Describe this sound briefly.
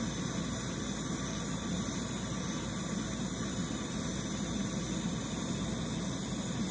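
Two MAP-Pro gas torches burning into a refractory melt furnace, a steady roar of flame as they heat a melt dish of silver and flux.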